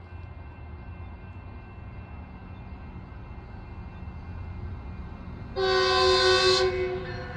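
Metrolink commuter train approaching with a low rumble that slowly grows louder, then a loud blast of its horn about five and a half seconds in, lasting about a second before carrying on more softly.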